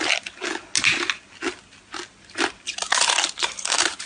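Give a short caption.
Ice cubes being bitten and chewed close to the microphone: loud, crisp crunches in quick irregular trains.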